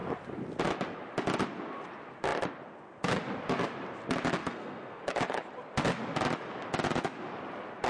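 Daytime aerial firework shells bursting in rapid, irregular succession, about two sharp bangs a second, some in close pairs, with rumbling echoes between.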